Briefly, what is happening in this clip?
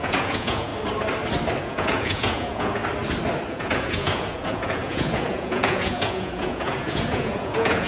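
Bancroft Mill's cross-compound steam mill engine running steadily.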